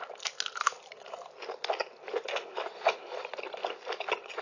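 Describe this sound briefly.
Close-miked chewing of cheesy grilled chicken: a dense, steady run of wet mouth clicks and crunches.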